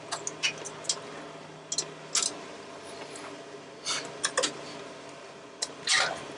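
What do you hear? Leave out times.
Irregular metallic clicks and taps of hand tools, a wrench and socket, working on the turbocharger mounting bolts of a Sprinter van's engine.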